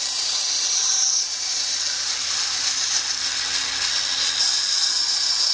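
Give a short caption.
Bandsaw running and cutting notches into a stack of birch plywood pieces: a steady machine whir with a higher hiss that comes and goes.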